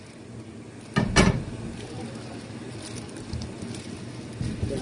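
A frying pan being set back down on a gas stove's burner grate with a short metal clunk about a second in. After it comes a faint, steady crackle of cooking oil heating in the pan.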